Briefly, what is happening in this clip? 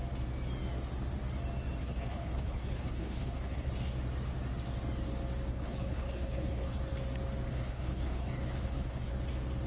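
Steady low hum and rumble of a river cruise ship's engines, heard from the deck.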